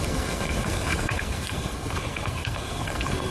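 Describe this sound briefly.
Hens pecking at scattered grain feed on the ground: many quick irregular taps and clicks of beaks, with a few short, soft calls.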